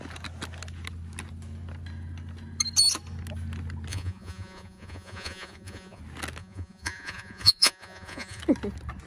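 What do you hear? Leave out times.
Footsteps through grass with jangling and clinking of metal as things are carried and handled, over a low steady hum.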